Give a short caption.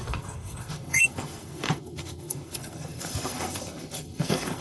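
Footsteps on a wooden floor and handling noises.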